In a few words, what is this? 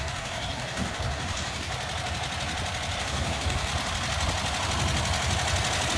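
car engine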